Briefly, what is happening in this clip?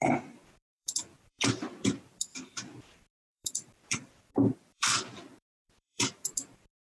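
Irregular light clicks and knocks, about a dozen, some in quick pairs.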